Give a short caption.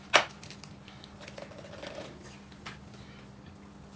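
Scattered handling noises.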